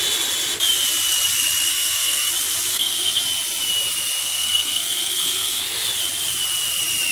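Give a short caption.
Large wood lathe running with a tool cutting the spinning wood.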